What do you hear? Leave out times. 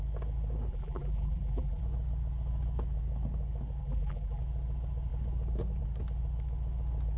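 Range Rover Sport crawling up a steep, loose rocky slope in low range: a steady low engine rumble, with scattered sharp knocks and crunches of rocks under the tyres.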